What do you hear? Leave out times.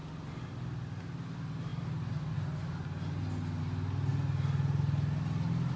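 A motor vehicle's engine running as a steady low drone.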